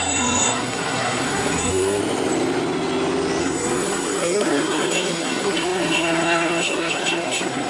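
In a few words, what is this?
rally car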